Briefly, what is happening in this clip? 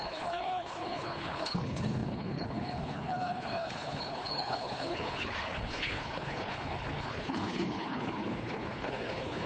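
Riot street noise: a crowd's voices and shouts, not clear as words, over a steady engine drone.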